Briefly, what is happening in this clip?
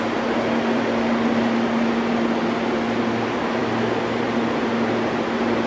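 Steady hum of a red Meitetsu electric train at the platform: its onboard equipment gives a constant tone over a wash of even machinery and station noise.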